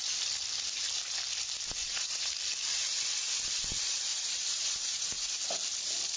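Tomatoes, onions and curry leaves sizzling steadily in hot oil in a pan as the ground masala paste goes in, with a few light knocks about one and a half, three and a half and five seconds in.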